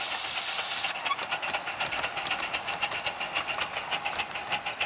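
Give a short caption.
Miniature live-steam locomotive running, its exhaust beating in a rapid, even rhythm.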